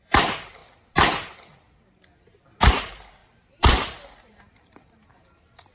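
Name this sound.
revolver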